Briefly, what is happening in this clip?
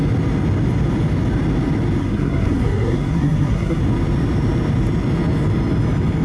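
Inside the cabin of a Boeing 737-800 on approach: steady roar of the CFM56-7B engines and airflow, with faint steady whining tones over it.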